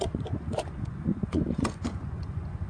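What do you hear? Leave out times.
Plastic clicks and clatter as a hand-held toy grabber arm grips a mini trash bin, tips it over a larger plastic bin and sets it back down, over a steady low rumble.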